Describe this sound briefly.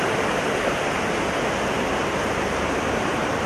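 Steady rush of a muddy stream pouring through the openings of a small vented dam.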